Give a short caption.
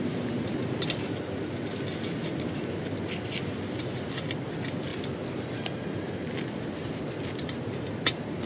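Scattered light clicks and taps of hard plastic parts being handled as a locking pin is fitted into a swing frame's tube joint.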